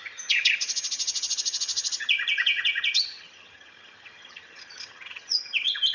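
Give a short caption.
Sikatan londo songbird singing.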